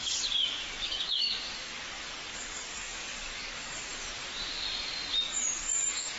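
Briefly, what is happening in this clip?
Small birds chirping in quick high clusters, on and off, over a faint steady hiss.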